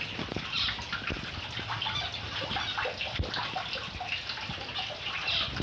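Steady splashing of water running into a garden fish pond, with small cage birds chirping. Two sharp knocks come about a second in and near the middle, the second the loudest sound.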